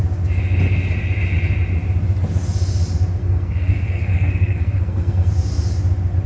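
A person breathing slowly and with control, probably the karate practitioner, in and out in an even rhythm of about one breath every three seconds. Each cycle has a short, sharp, hissy draw followed by a longer, softer breath. A steady low hum runs underneath.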